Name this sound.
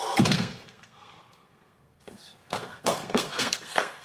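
thunk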